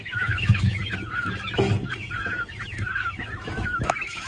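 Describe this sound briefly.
A flock of juvenile Coturnix quail chirping and peeping continuously, many short calls overlapping. A few low thumps stand out along the way.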